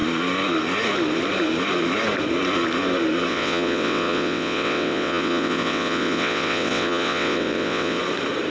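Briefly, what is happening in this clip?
Enduro quad's engine running under constant throttle changes on a rough dirt trail, the revs rising and falling over and over.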